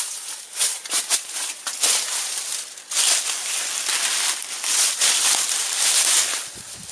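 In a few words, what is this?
footsteps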